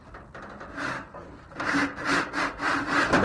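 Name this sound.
sheet metal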